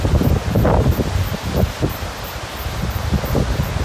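Strong gusty wind buffeting the microphone in a low rumble, peaking about a second in, with long grass rustling in the wind.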